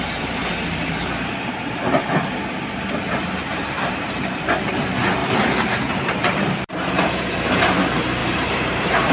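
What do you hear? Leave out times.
Hydraulic excavator's diesel engine running steadily.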